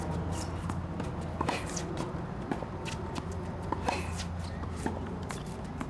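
Tennis balls knocked with a racket and bouncing on a hard court during backhand practice, a few sharp knocks a second apart at irregular spacing, with shoes scuffing on the court, over a steady low hum.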